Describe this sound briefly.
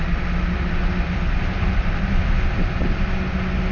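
Diesel engine of a KSRTC bus running as the bus drives along, heard from inside the driver's cab beside the engine cover.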